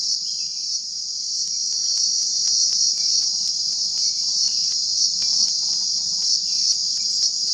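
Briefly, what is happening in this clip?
A chorus of insects.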